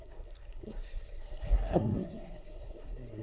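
Underwater sound heard through an action camera's housing: muffled gurgling and bubbling water over a low rumble, swelling louder about one and a half seconds in and again near the end.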